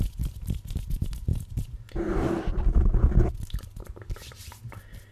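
ASMR hand sounds on a foam-covered microphone: quick crackles and clicks from fingers brushing and plucking at the foam windscreen, with a louder rough scratching about two seconds in that lasts over a second.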